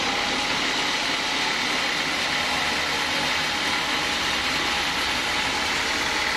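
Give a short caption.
Band sawmill running steadily, its steel band blade cutting through a log.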